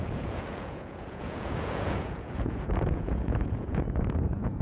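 Wind gusting across a phone's microphone, an uneven blustery noise that swells and dips, with short crackles in the second half.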